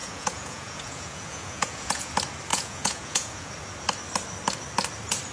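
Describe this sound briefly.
Pileated woodpecker chiselling into a tree trunk to dig out its nest cavity.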